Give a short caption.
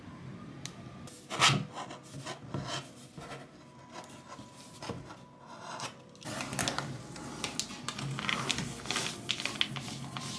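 Packing tape ripped off a cardboard box, along with rustling and crinkling of packaging, in several separate bursts.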